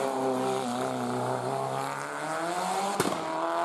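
Mitsubishi Lancer Evo IX hill-climb car's turbocharged four-cylinder engine pulling low through a corner, then revving up steadily as the car accelerates away. A single sharp crack comes about three seconds in.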